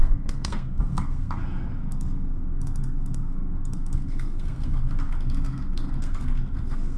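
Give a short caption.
Typing on a computer keyboard.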